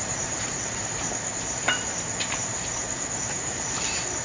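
Crickets trilling steadily in the background as a high, even tone, with a single light click about two seconds in.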